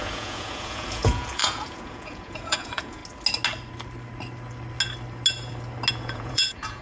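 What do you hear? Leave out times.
Braised tofu sizzling in a pan.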